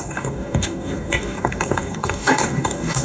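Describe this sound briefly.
Wooden chopsticks stirring flour into a thick pancake batter in a glass mixing bowl, clicking and tapping irregularly against the glass.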